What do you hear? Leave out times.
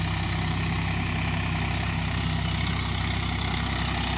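Swaraj 744 XT tractor's three-cylinder diesel engine running steadily under load while driving a rotavator through the soil.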